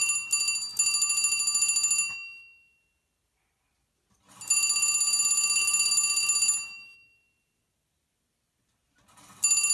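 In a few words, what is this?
telephone bell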